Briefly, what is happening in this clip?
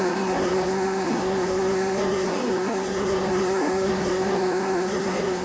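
SGS 100-litre air compressor's electric motor and pump running steadily and loud, pumping the tank back up to pressure after some air was let out.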